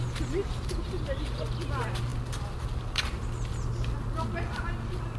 langenfeld, further moor, jogger
jogger passing by while talking
project: : resonanzen - neanderland - social ambiences/ listen to the people - in & outdoor nearfield recordings